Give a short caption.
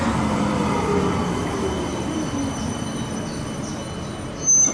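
CAF Urbos 100 electric tram braking to a stop alongside the platform: the traction motors whine in several tones that fall steadily in pitch over wheel rumble that dies away.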